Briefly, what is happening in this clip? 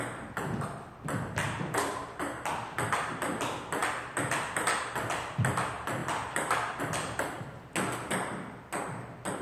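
Table-tennis rally.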